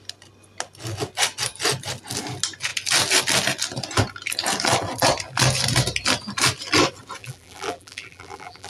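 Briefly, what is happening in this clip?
Serrated bread knife sawing through the crust of a whole-grain sourdough loaf topped with sunflower seeds.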